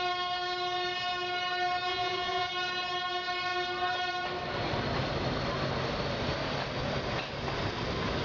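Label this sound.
train horn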